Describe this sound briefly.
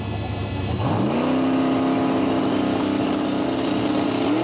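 Turbocharged drag-racing Mustang engine at the starting line: a low idle.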